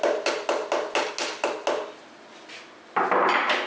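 Hand ratchet clicking in even strokes, about five a second for some two and a half seconds, as the connecting-rod cap bolts are run down on a Chrysler 440 big-block. A short metallic clatter of tools follows near the end.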